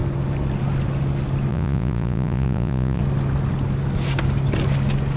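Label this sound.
boat motor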